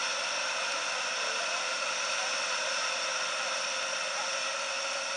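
Steady hiss of steam escaping from a stationary miniature steam locomotive.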